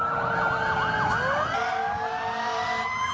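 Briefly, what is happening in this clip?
Fire department emergency vehicles' sirens.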